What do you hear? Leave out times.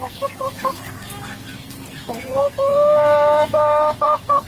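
Chickens calling.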